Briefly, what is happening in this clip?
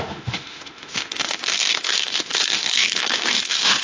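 Cardboard trading-card box for 2019 Absolute Football being handled and pulled open, with rustling and crackling.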